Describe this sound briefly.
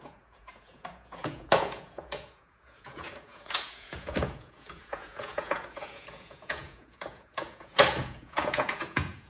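Clicks, knocks and rattles of the plastic housing of a Pfaff hobby 4260 sewing machine being handled and lifted off.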